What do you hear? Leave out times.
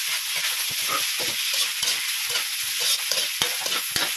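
Chicken breast cubes sizzling in hot oil in a wok while a metal spatula stirs them, with a steady hiss and frequent clicks and scrapes of the spatula against the pan.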